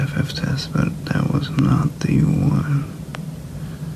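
A man speaking quietly in a low, mumbled, half-whispered voice for about three seconds, over a steady low hum. A single faint click follows near the end.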